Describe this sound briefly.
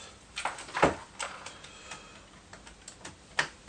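Irregular small clicks, taps and knocks of screws, a screwdriver and a hard drive enclosure's parts being handled on a workbench.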